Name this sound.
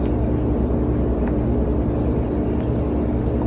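room hum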